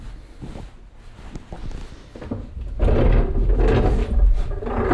Walking up the wooden staircase to the first floor of the historic mil. The sound of the mechanic that opens the inner water gates to operate the water wheel followed by the sounds of the activated mill mechanic inside the mill.
Enscherange, Rackesmillen, Mühlenmechanik
Das heraufgehen in den ersten Stock dr historischen Mühle auf der hölzernen Treppe. Dann das Geräusch der Mechanik die die inneren Schleusentore zum Antrieb des Mühlenrades öffnet, gefolgt von den Klängen der inneren Mühlenmechaniken.
Les pas dans l’escalier en bois qui mène au premier étage du moulin historique. Le bruit du mécanisme qui ouvre les portes internes pour mettre en marche la roue à aubes suivi du bruit du mécanisme du moulin en action à l’intérieur du moulin.
Enscherange, Luxembourg, 23 September, 20:35